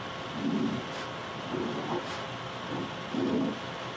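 Black marker drawing on paper: several short, faint strokes about a second apart as lines and a circle are drawn.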